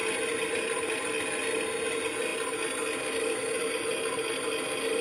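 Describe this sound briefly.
Theo Klein Miele Softtronic toy washing machine being started: a few button clicks.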